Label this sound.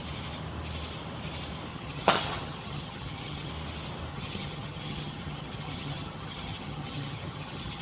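insects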